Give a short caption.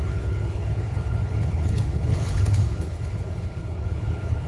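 Alexander Dennis Enviro 400 diesel double-decker bus heard from inside on the top deck: a steady low engine drone and road noise.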